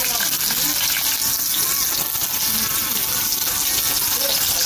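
Garlic cloves and sliced green chillies sizzling steadily in hot oil in a steel kadai.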